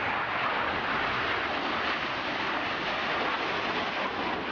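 Jet engines of a formation of BAE Hawk T1 aerobatic jets flying past: a steady rushing noise that holds at an even level throughout.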